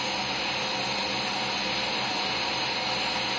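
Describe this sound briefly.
Milling machine cutting a metal rod with a small end mill under flood coolant: a steady machining noise with a low rhythmic pulse.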